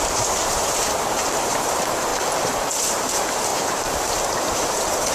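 Abaco wild horses walking on a sandy, grassy track: faint, irregular hoof falls and small clicks, over a steady high hiss.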